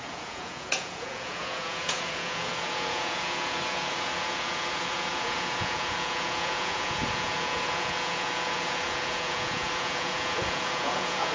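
Bench-mounted Isuzu 4JB1 four-cylinder diesel engine running steadily. Its speed rises a little about one and a half seconds in and then holds. Two sharp clicks come near the start.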